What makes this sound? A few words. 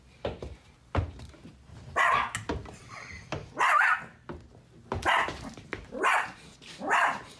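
dog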